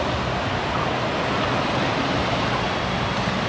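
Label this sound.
surf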